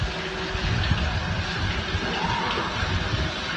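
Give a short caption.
Water running from a faucet into a stainless-steel sink as hands are washed under the stream, steady throughout, with a few brief louder moments.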